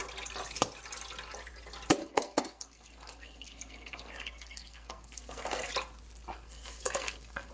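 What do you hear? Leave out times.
Wet grated apple being poured from a metal bowl into a wire-mesh strainer, its juice splashing and dripping through. There are a few sharp clinks of metal on metal, and the shreds rustle and squelch as fingers press them in the strainer.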